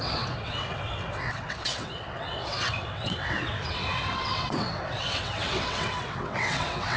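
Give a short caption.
Birds chirping and calling throughout, with a few crisp snaps as a knife cuts through cauliflower leaves and stalk.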